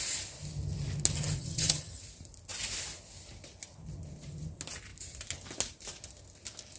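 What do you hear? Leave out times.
Dry leaves and brush crackling and rustling irregularly, with many sharp clicks.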